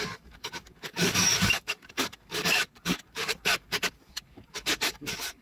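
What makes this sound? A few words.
drill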